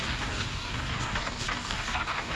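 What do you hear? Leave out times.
Wind buffeting a helmet-mounted action-camera microphone, over tyres skidding and rolling on loose dirt and the rattle of an e-mountain bike on a steep descent.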